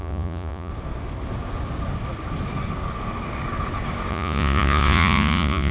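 A motor vehicle driving past on the road, its engine and tyre noise swelling to a peak about five seconds in, over a low rumble of wind on the microphone.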